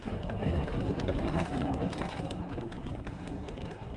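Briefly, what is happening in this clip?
Mountain bike descending a rough trail at speed: a steady rumble of tyres and wind on the microphone, with the bike rattling and knocking over rocks.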